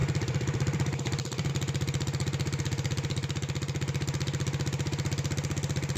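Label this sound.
minibike engine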